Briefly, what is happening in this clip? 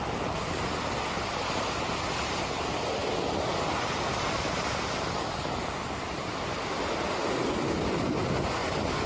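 Ocean surf.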